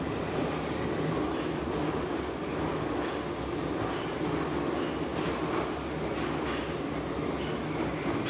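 Kyiv Metro train running between stations, heard from inside the carriage: a steady rumble of wheels on rails, with a few faint clicks past the middle.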